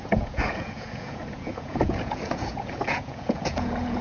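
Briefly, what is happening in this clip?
Knocks and clatter of people climbing into and shifting about in a jon boat.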